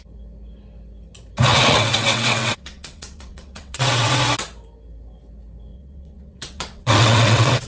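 Magic Bullet personal blender run in three short pulses, about a second each, the motor whirring as it blends smoothie ingredients; the first pulse is the longest and loudest. Light clicks come between the pulses.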